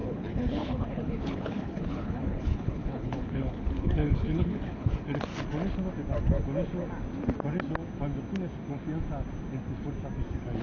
Meñakotz (basque country)
2009/7/21. 13:57h. Meñakotz. Some stupid conversations on a summer day in the beach.